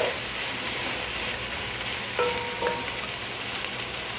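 Chopped onions sizzling in hot oil while a spoon stirs them in the pot, with a sharp clink just after the start and two ringing knocks against the pot about halfway through.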